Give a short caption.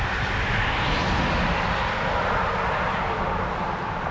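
Wind and road noise from a bicycle riding along a highway shoulder, with motor vehicles passing in the next lanes.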